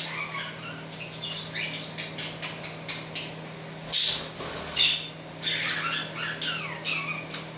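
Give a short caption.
Budgerigars chirping and chattering, with several loud, sharp squawks.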